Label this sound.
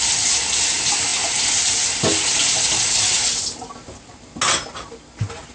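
kitchen tap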